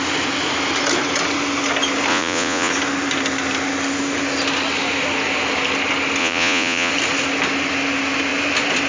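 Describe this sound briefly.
Tracked excavator's diesel engine running steadily with a constant hum, with a few short sharp knocks scattered through.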